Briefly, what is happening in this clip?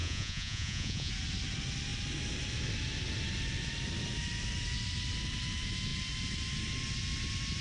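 Zipline trolley pulleys running along a steel cable.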